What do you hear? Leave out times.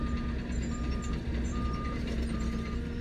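Diesel engines of heavy earthmoving machines running and revving up and down.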